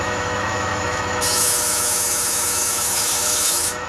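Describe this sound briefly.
Clarke wood lathe running with a steady motor hum while sandpaper is held against the spinning turned wooden mallet, a continuous rubbing, rasping sanding sound.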